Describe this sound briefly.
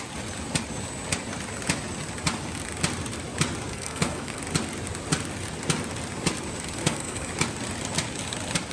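Kraft paper bag making machine running.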